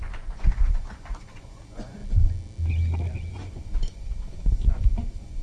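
A quiet pause between songs, with faint scattered knocks and clicks of instruments and gear being handled on stage, and a short low hum about three seconds in.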